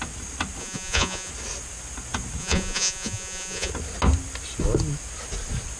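Subaru BRZ trunk side trim panel and its plastic fasteners being worked loose by hand and with a small pry tool: a series of clicks and knocks, the two loudest about 2.5 and 4.1 seconds in.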